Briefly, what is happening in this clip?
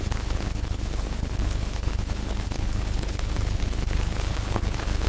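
Steady hiss with scattered faint clicks and a low hum: the noise floor of a silent film transfer, with no sound of the helicopter itself.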